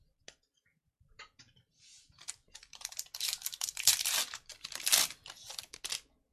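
Foil wrapper of a Panini Select trading card pack being torn open and crinkled, a run of crackling rustles from about two seconds in until near the end. A few light clicks of handling come first.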